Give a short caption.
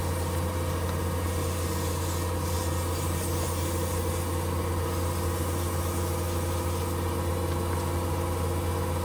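Metal lathe running at a steady speed with a constant low hum, while sandpaper is held against a tungsten button spinning in the chuck to sand and finish it.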